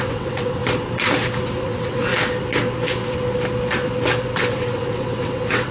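Oracle cards being shuffled by hand: an irregular run of crisp flicks and snaps of card stock, over a faint steady hum.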